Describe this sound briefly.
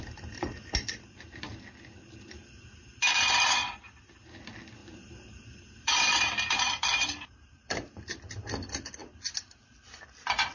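Whole and chopped nuts (walnuts, almonds, cashews) are tipped into a dry frying pan and stirred with a wooden spatula, rattling and clattering irregularly against the pan.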